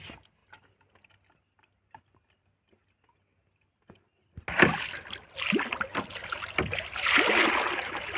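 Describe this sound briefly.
Water sloshing and splashing around a small wooden fishing boat, with knocks of handling on board.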